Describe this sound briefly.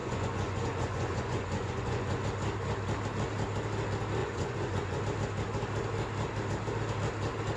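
Snowmobile's 550 cc two-cylinder two-stroke engine idling steadily, running again after sitting for years.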